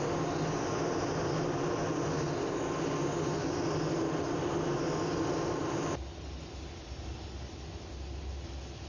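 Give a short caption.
Compressed-air paint spray gun hissing as paint is sprayed onto car body panels, in two stretches.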